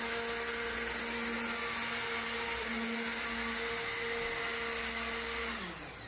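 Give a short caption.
Small electric ducted fan on a homemade model hovercraft, running with a steady whine.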